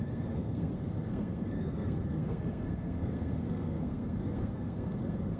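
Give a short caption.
Jet airliner's engines at takeoff power during the takeoff roll, heard inside the cabin.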